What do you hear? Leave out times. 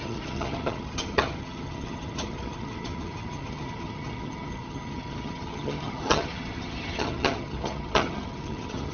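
Spatula knocking and scraping against a frying pan as an omelette's edges are loosened.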